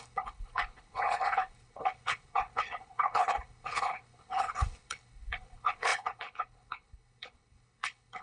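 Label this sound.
handling noise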